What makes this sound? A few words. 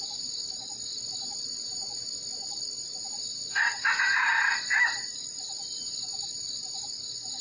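junglefowl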